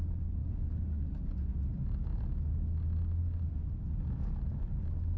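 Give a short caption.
Subaru Forester SJG's turbocharged flat-four engine running hard through a timed rally-sprint run on ice. It drones low and loud, its pitch rising and falling as the car accelerates and slows between corners.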